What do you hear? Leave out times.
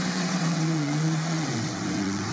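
Jeep Wrangler engine revving hard under load as it churns through deep mud, with the tyres throwing up mud.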